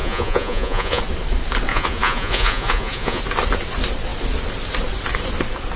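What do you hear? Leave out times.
Rustling and crinkling of a flour bag being tipped and shaken over a stainless steel mixing bowl, with scattered soft ticks and patters as glutinous rice flour pours in.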